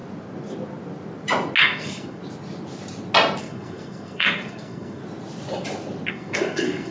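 A few sharp knocks and clicks in a quiet room: the loudest about one and a half seconds in, then two more about a second apart, and fainter ones near the end.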